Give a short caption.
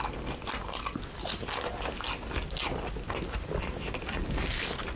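Close-up eating sounds: a man chewing mouthfuls of rice and curry eaten by hand from a steel plate, with many small crunches and wet mouth clicks.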